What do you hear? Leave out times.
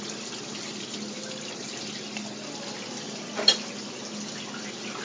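Water running from a kitchen sink spray tap onto a cuttlefish on a plastic cutting board.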